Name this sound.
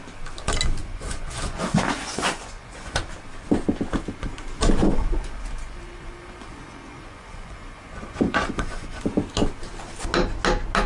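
mallet and gouge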